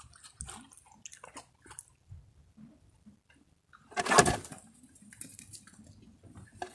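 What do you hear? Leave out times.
Raccoons faintly crunching and chewing dry biscuits and kibble.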